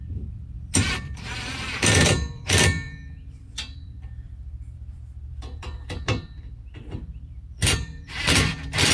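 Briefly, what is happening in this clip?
Cordless impact wrench run in short bursts, snugging the glider's pivot bolts only until the plastic spacers touch the frame. Two groups of bursts.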